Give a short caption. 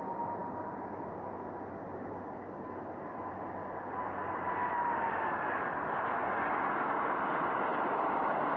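Jet airliner engines during two landings. First a Boeing 737 touches down with a steady whine.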